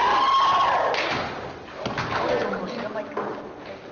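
Gym basketball game: a long, loud shout in the first second, then scattered thuds from play on the court as players jostle under the basket and a shot goes up.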